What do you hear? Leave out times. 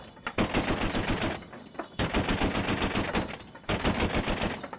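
Boat-mounted belt-fed machine gun firing.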